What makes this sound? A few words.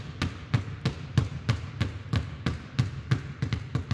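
basketball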